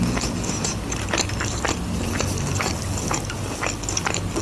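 Close-miked chewing of a bite of rolled flatbread wrap, with small wet mouth clicks a few times a second.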